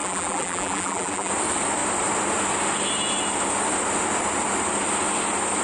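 Steady high-pitched background hiss, unchanging throughout, with no distinct cutting sounds heard.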